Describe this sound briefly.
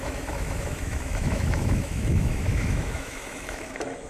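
2019 Marin Bobcat Trail 5 hardtail mountain bike ridden over a bumpy dirt trail: tyres rumbling on the ground, with the frame and drivetrain rattling and clattering over bumps.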